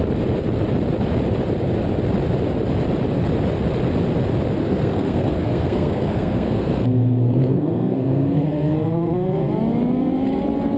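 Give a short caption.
Onboard sound of a Westfield clubman car's Honda S2000 four-cylinder engine running at speed under heavy rushing wind noise in the open cockpit.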